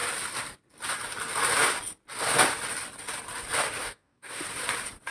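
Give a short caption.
Clear plastic bag crinkling and rustling as it is pulled off a small white statuette.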